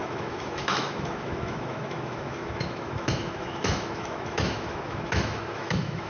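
Butcher's heavy knife chopping through the joint between a goat carcass's two hind legs to split them apart: one sharp blow about half a second in, then a run of seven chops roughly every half to three-quarters of a second.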